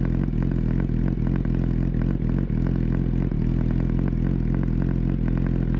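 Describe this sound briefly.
2008 Yamaha R1's inline-four engine running at a steady engine speed, recorded close up on the bike.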